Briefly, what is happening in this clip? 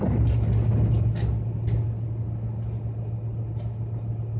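A machine running with a steady low hum.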